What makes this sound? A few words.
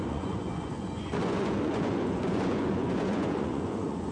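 fireworks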